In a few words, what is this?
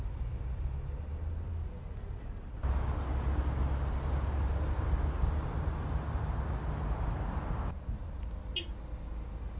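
traffic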